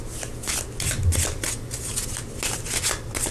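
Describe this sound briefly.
Tarot cards being shuffled by hand: a dense, irregular run of quick card snaps and flicks.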